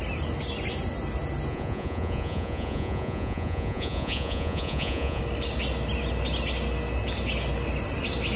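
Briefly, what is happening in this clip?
Outdoor background noise with a small bird chirping.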